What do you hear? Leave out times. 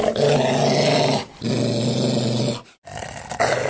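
Dog growling: a run of separate growl recordings joined one after another, each starting and stopping abruptly.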